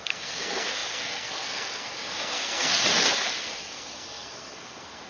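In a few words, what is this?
sea waves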